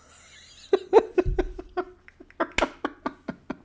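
A man laughing in a quick run of short, breathy bursts.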